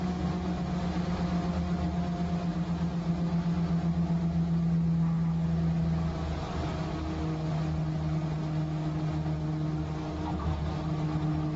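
Diesel engine and pusher propeller of the Raptor experimental aircraft running at low landing power, a steady drone. About halfway through it dips and settles at a slightly lower pitch.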